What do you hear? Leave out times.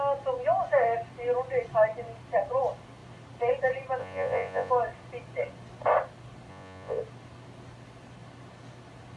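Speech received over an amateur radio repeater link, with the thin, narrow sound of radio audio from a transceiver's loudspeaker and a steady low hum underneath.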